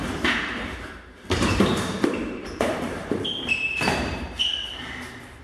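Training sabres clashing and striking in a sparring bout, with thuds of stamping footwork on the gym floor. A few sharp impacts come about a second apart, with a couple of brief high-pitched ringing tones near the middle, and the action dies down near the end.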